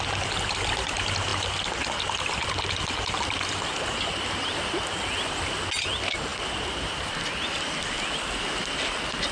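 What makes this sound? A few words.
pouring water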